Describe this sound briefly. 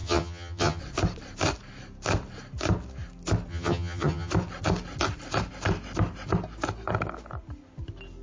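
Kitchen knife with a dimpled blade chopping green onions on a bamboo cutting board.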